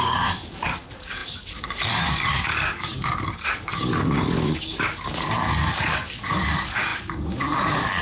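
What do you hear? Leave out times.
French bulldogs making short, low growling noises at irregular intervals.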